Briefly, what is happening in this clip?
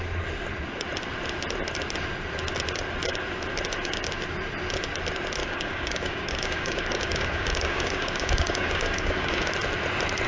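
Wind rushing over the microphone and tyre noise during a fast downhill ride, with a constant fine rattling of clicks, growing steadily louder as speed builds.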